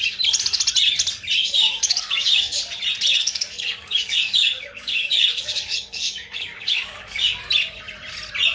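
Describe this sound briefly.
Budgerigars chattering and warbling without pause, a rapid run of chirps and squawks.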